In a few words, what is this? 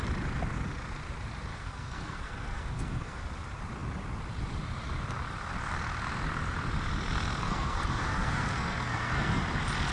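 propeller aircraft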